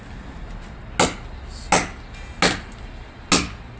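Small machete chopping a thin dry branch for firewood: sharp, separate chops, the first about a second in, then one roughly every three-quarters of a second.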